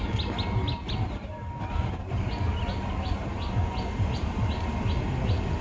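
A small bird repeating one short, high chirp over and over, about three to four times a second, breaking off for about a second shortly after the start before carrying on, over a steady low background rumble.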